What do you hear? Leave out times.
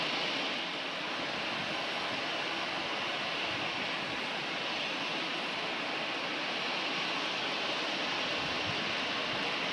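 Steady jet engine noise on an airport apron: an even, unbroken rush with a faint high whine over it.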